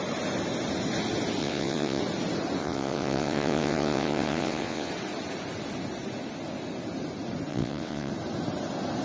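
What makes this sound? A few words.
ocean waves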